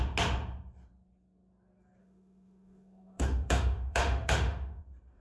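Hammer driving a nail into a wooden board: about three blows at the start, a pause of about two seconds, then four more blows in quick succession. The nail is being set partway through the board, just short of poking out the other side.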